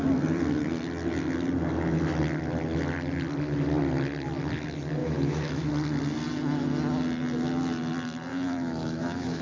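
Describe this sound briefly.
Several off-road motorcycles' engines running together as the bikes race through a corner, their pitches rising and falling as the riders work the throttles.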